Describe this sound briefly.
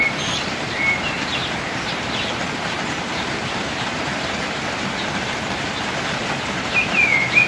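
Steady hiss of a rain shower falling, with a bird giving short high calls in four brief bouts.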